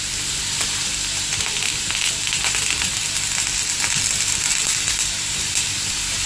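Beef patties and long green peppers sizzling on a hot ridged grill pan, a steady hiss. A run of sharp crackling pops comes in the middle, as the peppers are laid on the hot ridges.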